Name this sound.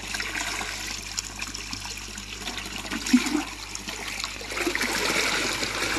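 pouring water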